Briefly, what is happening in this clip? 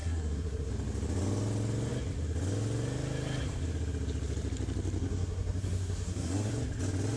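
Can-Am Outlander XMR ATV engine revving up and down over and over as the quad works through deep mud.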